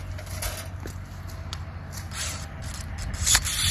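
Pruning shears snipping grapevine wood: a few short, sharp cuts, the loudest near the end. Under them runs a steady low rumble.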